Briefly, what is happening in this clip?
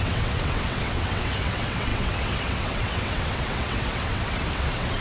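Steady rain falling.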